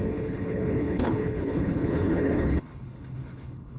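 Steady low outdoor background rumble with a faint steady hum and one sharp knock about a second in. It cuts off abruptly near the end to a much quieter background.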